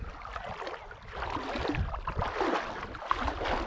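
Water splashing and sloshing, with uneven wind rumble on the microphone.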